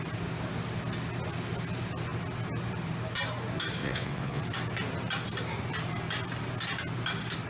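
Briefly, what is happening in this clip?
Shrimp and vegetables sizzling on a steel flat-top griddle.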